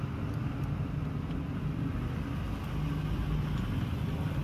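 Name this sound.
vehicle engine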